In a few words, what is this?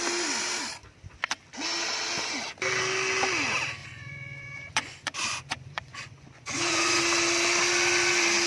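toy excavator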